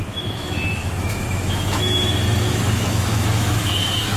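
Auto-rickshaw's small engine running with a loud steady low rumble as it drives along a road, with a few short high beeps over it. The sound cuts off suddenly near the end.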